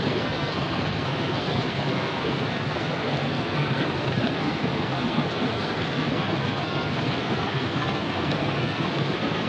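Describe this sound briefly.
The Virgin River flowing: a steady, unbroken rush of moving water.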